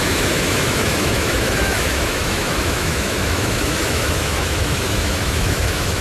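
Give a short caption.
Steady seaside noise of small waves washing on a calm shore, with wind rumbling on the microphone.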